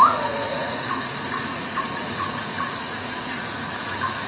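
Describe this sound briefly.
Crickets chirping in a steady, pulsing high trill.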